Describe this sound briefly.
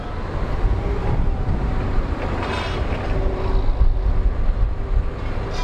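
Forklift and utility-vehicle engines running as they drive close by, with a constant low rumble.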